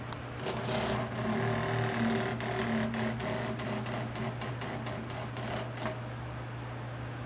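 Giant cicada giving its distress buzz while seized by a scorpion: a loud rasping buzz starts about half a second in, breaks into a string of pulses that come further apart, and stops about five and a half seconds in.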